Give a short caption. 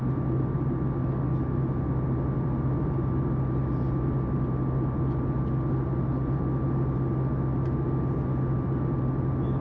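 Steady cabin drone of a Boeing 737 MAX 8 climbing, heard from inside the cabin beside the wing: its CFM LEAP-1B engines running as a loud low hum with a thin steady high tone over it.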